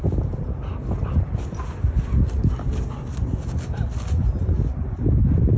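Soft, irregular rustling and footfalls in grass and dry leaves as a dog moves about, getting louder near the end.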